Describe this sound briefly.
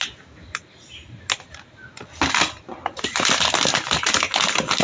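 Plastic pastry wrappers crinkling as they are handled, in two bursts of dense crackling.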